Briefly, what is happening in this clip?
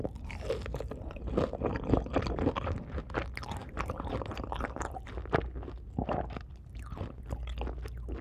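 Close-miked eating sounds: a person biting into a sauce-glazed fried piece and chewing it, with dense wet clicks in bursts broken by a few short pauses.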